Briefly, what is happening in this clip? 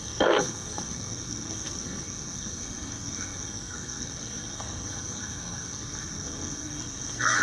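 A crow cawing.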